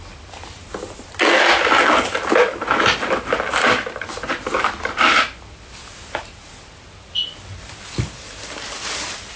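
Handling noise as a small quilted leather bag with a metal chain strap is set on its cardboard box: about four seconds of rustling with clicks and knocks, then a few faint taps.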